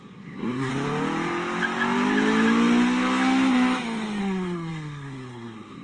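A car engine accelerating hard from a standing launch. Its pitch climbs steadily for about three seconds, then the engine lifts off and the pitch falls away as the car runs on down the lot.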